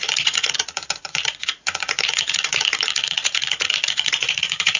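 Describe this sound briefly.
Typing on a Mont Cervin custom mechanical keyboard with Cherry Wyse Black linear switches (Hyperglide Black bottom housings, 70 g springs) on a carbon-fibre plate, under Key Kobo keycaps: a dense, continuous clatter of keystrokes broken by brief pauses a few times.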